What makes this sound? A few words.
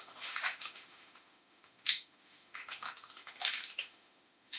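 plastic bag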